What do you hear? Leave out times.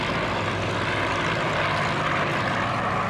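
Rolls-Royce Merlin piston aero engines of an Avro Lancaster bomber flying over: a loud, steady propeller drone.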